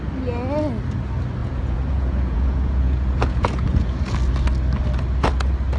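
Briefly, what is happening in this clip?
A hooked bluegill is landed on a fishing rod.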